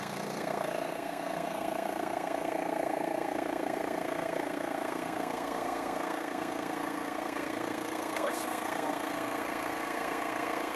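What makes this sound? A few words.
water pump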